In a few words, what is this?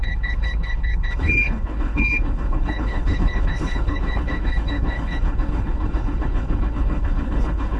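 warning buzzer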